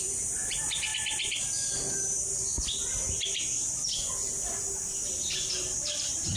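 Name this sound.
bulbul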